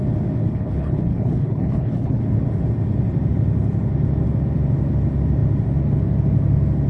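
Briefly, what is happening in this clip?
A 2009 NABI 40-SFW transit bus's Cummins ISL9 diesel engine running under way, heard from inside the bus as a steady low drone.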